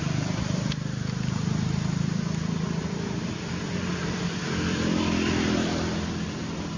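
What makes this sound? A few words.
vehicle engine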